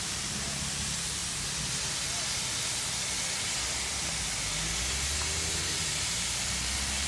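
Steady hiss of heavy rain, with a low steady engine hum underneath.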